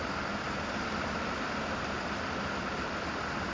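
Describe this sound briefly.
Heavy diesel engine running steadily at close range, with a constant low hum.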